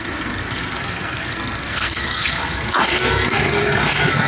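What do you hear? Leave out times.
Fiat tractors' diesel engines running steadily while hauling a heavily loaded sugarcane trolley.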